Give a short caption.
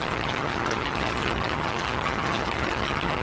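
Steady rain: an even hiss scattered with the sharp ticks of individual drops.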